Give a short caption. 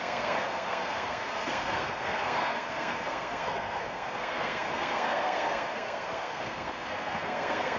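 WAP-7 electric locomotive of the Bangalore Rajdhani Express sounding its horn in one long blast.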